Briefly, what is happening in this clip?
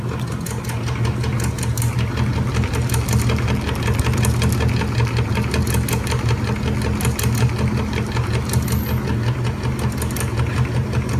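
Home-built crank-and-flywheel magnet-motor machine running steadily: a low hum with fast, continuous mechanical clatter from its rods, bearings and spring-mounted magnet parts.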